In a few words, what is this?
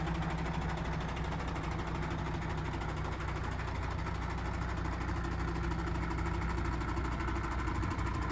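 truck engine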